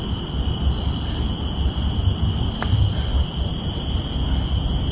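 Steady insect chorus in the forest, a continuous high drone at several pitches, over a low rumble.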